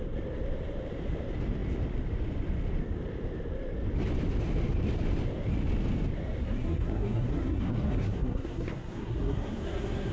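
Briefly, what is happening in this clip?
Wind buffeting the camera's microphone during paraglider flight: a loud, steady low rumble that swells and eases.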